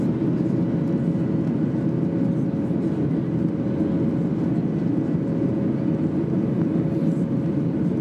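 Steady cabin noise of a Boeing 737-800 climbing after takeoff: its CFM56-7B jet engines and the airflow over the fuselage give an even, deep noise with a faint steady tone on top.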